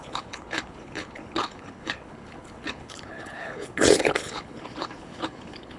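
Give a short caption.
Close-miked eating of a beef and mushroom hot pot: many quick wet clicks of chewing and slurping, with a metal ladle and chopsticks knocking against the pan.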